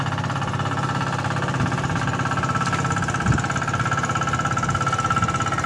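A small boat's engine running steadily, with a fast, even pulse.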